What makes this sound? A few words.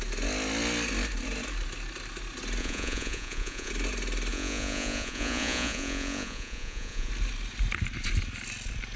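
dirt bike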